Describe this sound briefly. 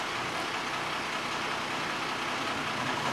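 Crane truck's engine running steadily while the boom holds a machine on its sling.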